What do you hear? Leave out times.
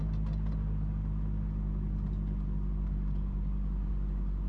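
Engine of a 10.25-inch gauge miniature railway locomotive running steadily, its note shifting slightly a couple of times.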